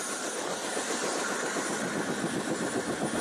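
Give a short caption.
Small helicopter running on the ground with rotors turning: a steady engine hiss and whine.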